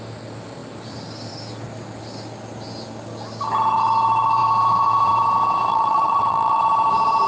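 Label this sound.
station bell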